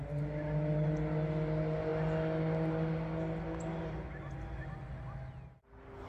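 Can-Am Ryker 900's Rotax three-cylinder engine through an RLS Echo Series exhaust with no baffle, pulling under throttle: a steady drone that rises a little in pitch, then fades off. It drops out sharply about five and a half seconds in, and a different, higher steady hum follows.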